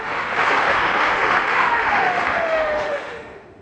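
Audience applause that swells early, holds, then dies away near the end, with a single falling tone sounding through it in the middle.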